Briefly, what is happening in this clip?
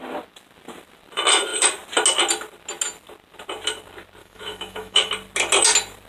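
Steel head bolts clinking and rattling against each other and against metal as they are picked up and set into the cylinder head, in several short bursts of metallic clatter.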